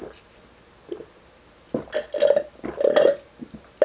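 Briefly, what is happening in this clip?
A man drinking from a glass.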